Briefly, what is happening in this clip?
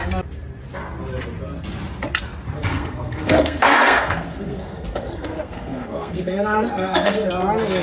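Hand tools clinking and clattering against metal, in many short sharp clicks.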